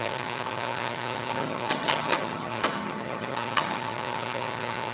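Hardinge HLV-H toolroom lathe running with the carriage on threading feed: a steady hum with a steady whine. Several sharp clicks and knocks come in the middle as the carriage controls are worked.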